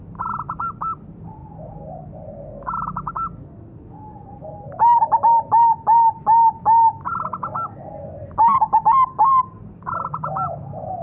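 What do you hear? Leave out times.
Zebra doves (perkutut) singing.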